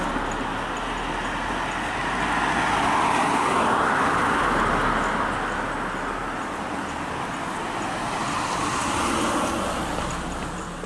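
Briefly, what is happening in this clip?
Cars passing on a road, one after another, each swelling up and fading away.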